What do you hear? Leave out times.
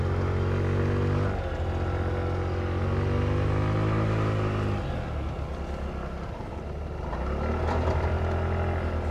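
Small motorbike engine running close by, its pitch rising and falling as it idles and is revved lightly.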